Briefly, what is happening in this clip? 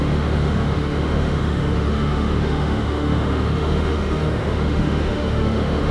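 Motorcycle being ridden at steady speed: a steady low engine drone mixed with wind and road rush.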